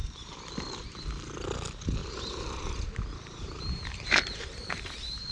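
Domestic cat purring close to the microphone while it is being stroked, a low continuous rumble.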